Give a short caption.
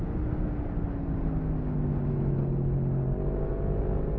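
Yamaha MT-10's crossplane inline-four engine running at about 100–120 km/h, its pitch climbing and dropping as the throttle opens and closes. A steady rush of wind sits underneath.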